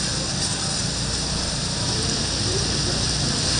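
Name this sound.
frying meat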